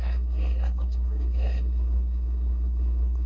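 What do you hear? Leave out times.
Loud, steady electrical mains hum, a low buzz with a ladder of overtones.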